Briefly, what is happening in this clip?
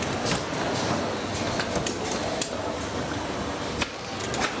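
Automated carton-making machine running: a steady mechanical clatter with frequent sharp clicks and knocks at irregular intervals.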